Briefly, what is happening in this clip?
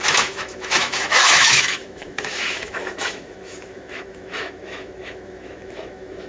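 Thin plastic turbine scoop and end-plate pieces being handled and fitted together by hand.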